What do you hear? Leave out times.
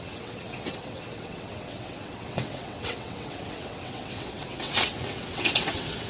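Outdoor ambience of birds and insects.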